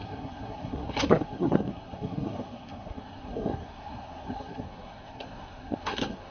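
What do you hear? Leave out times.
Case backhoe loader's diesel engine running while the rear bucket digs into dirt, with a steady whine over the engine and a few loud clunks and scrapes.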